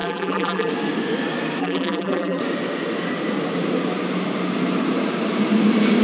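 Busan Metro Line 2 subway train running between stations, heard from inside the passenger car: a steady rumble of wheels on rail with a faint running whine, a brief louder tone just after the start, and a louder, deeper hum building from about five and a half seconds in.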